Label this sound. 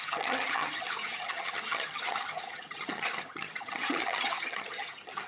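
catfish splashing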